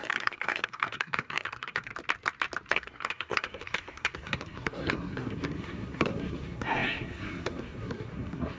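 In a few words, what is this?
clapping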